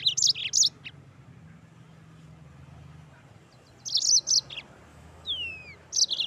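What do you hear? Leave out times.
Yellow-fronted canary (Mozambique canary) singing.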